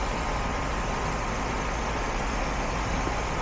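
R-22 heat pump outdoor unit running in heat mode: its condenser fan and Copeland scroll compressor give a steady low hum under an even rush of air.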